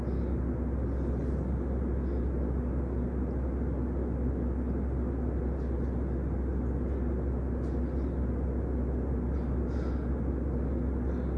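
Steady low rumble and hum of room noise in a large studio, with a few faint soft brushing sounds of a dancer moving on the floor.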